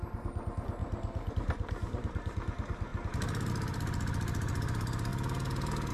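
Royal Enfield Classic 350's single-cylinder engine idling with an even, slow thump; a little past halfway the revs pick up and the bike runs on more steadily, with added road and wind rush.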